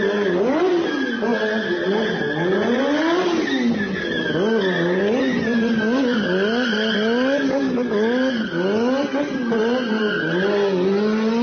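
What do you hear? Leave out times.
A vehicle engine revving up and down over and over while its tyres squeal steadily, as in a burnout or drift.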